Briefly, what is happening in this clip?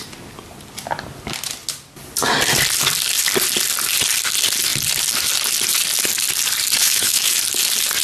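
Clear plastic sheet crinkling and crackling as hands handle and press it, close to the microphone. A few light clicks come first.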